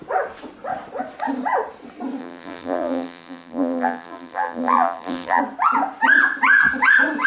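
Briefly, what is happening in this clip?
A two-week-old golden retriever puppy whining.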